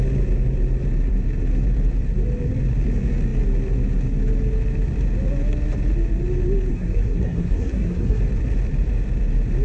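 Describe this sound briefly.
Steady in-cabin driving noise of a Suzuki S-Presso's small three-cylinder engine and its tyres on a wet road: a constant low rumble with a light hiss over it.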